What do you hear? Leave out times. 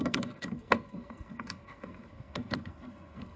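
Irregular plastic clicks, knocks and rattles as hands work the washing machine's drain pump loose from its plastic housing.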